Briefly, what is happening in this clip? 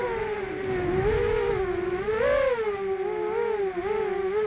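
Brushless motors and 5-inch props of a 250-size FPV racing quadcopter (Sunnysky 2204 2300kv motors on a 3S battery) whining in flight, heard from the onboard camera. The pitch follows the throttle.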